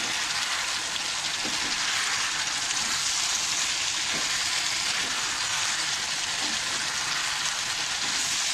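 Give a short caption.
Chicken pieces coated in ground pepper masala sizzling steadily in a nonstick pan while a spatula stirs them, with a few faint scrapes of the spatula.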